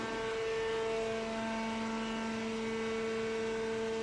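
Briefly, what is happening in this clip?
Cardboard baler's hydraulic power unit running, its electric motor and pump giving a loud, steady hum with a pitched whine.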